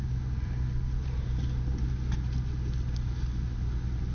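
An engine idling with a steady low hum, with a few faint clicks over it.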